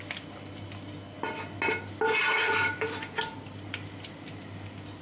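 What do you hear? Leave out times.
Wooden spoon scraping a nonstick frying pan, with the pan clinking against a ceramic serving plate as the food is emptied out: two clusters of clinks and scrapes with short ringing.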